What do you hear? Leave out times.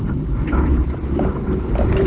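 UAZ 2206 van driving slowly over a rough, rocky forest track, heard from inside the cab: a steady low engine rumble with frequent knocks and rattles from the body over the bumps.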